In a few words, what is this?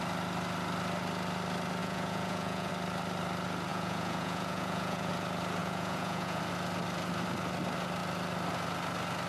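shredder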